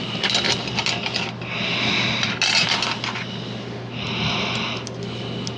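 Small metal screws clinking as they are handled by a metal tin, then a screwdriver driving screws into the vacuum's plastic housing in two rasping stretches of about a second each.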